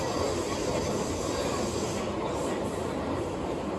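Fukuoka City Subway 3000A series linear-motor train running at a steady speed through a tunnel, heard from inside the car: a continuous, even rumble of wheels on rail and tunnel noise.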